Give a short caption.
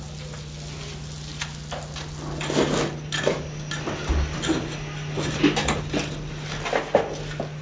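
Excavation work in rubble: a string of irregular clinks and knocks of stone and terracotta being handled and struck, over a steady low hum.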